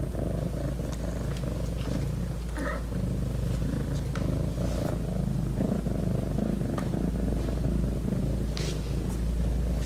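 Domestic cat purring, faint and steady, with a few faint clicks scattered through.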